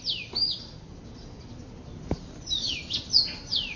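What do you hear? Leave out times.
Small birds chirping and twittering in quick, dense runs of short falling notes.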